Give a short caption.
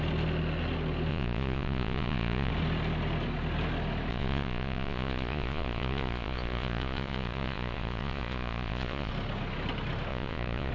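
Compact farm tractor engine running steadily while the tractor drives, heard from the driver's seat.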